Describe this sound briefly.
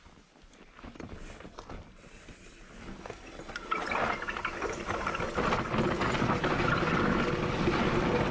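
Full-suspension mountain bike riding down a rocky dirt trail: tyres crunching over dirt and stones and the bike rattling over bumps, with wind rumble on the camera microphone.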